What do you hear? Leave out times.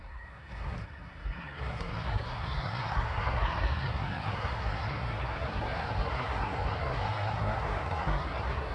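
Road traffic passing.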